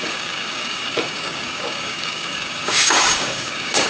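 Small metal mailbox lock being handled as its cover is taken off: a faint click early, a short loud scraping rustle about three seconds in, and a sharp click just before the end, over a low steady hiss.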